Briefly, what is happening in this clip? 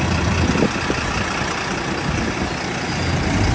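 MAN 18-250 truck's diesel engine running steadily while its truck-mounted knuckle-boom crane is worked.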